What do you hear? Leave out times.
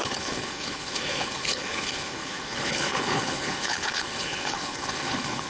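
A gloved hand scraping and raking loose clay and rock debris, with crumbling soil and small stones clicking.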